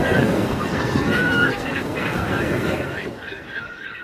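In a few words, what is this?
bird flock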